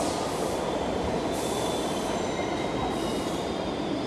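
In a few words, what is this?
subway train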